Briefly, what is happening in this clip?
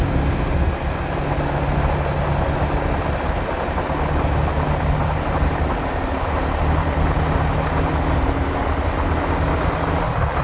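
Yamaha R15 V3 motorcycle's 155 cc single-cylinder four-stroke engine running under way, a steady low drone, as the bike picks up speed from about 38 to about 60 km/h.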